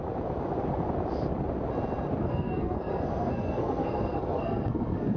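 Wind rushing over the microphone of a hang glider in flight. From about one and a half seconds in, a variometer beeps about twice a second; its steady beeping signals that the glider is climbing in lift.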